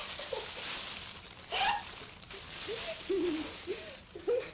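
A plastic carrier bag rustling and crinkling close to the microphone, with short muffled giggles from a full mouth over it.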